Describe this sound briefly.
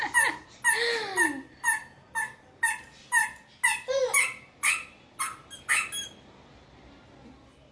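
A few sharp knocks.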